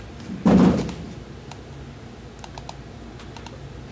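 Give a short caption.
Scattered computer keyboard and mouse clicks, a few at a time.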